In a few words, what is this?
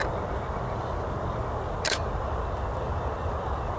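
camera shutter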